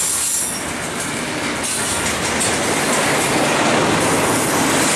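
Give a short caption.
Double-stack container well cars of a freight train rolling past: steady wheel-on-rail roar and clatter.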